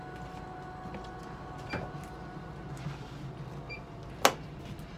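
Light clicks of plastic medical supplies being handled at a cat's intravenous catheter, with one sharp click about four and a half seconds in.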